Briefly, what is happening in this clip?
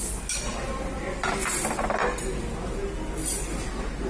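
Metal spoons clinking against a clay biryani handi and china plates as the rice is served out.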